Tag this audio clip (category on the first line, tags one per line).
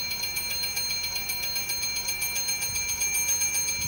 Soundscapes > Urban
platform
arriving
departure
railway
train
chime
Bell
station
trill
alarm